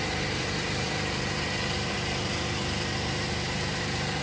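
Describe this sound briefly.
A machine running steadily: an even hum with several held tones that does not change.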